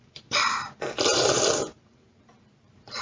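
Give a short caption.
A small child slurping millet porridge from a spoon at the rim of a bowl.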